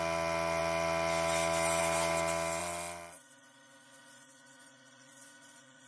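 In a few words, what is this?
spray gun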